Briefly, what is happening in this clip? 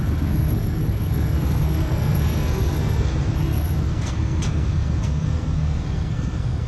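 The Conch Train tour tram's locomotive engine running at low road speed, with road noise from the open passenger car.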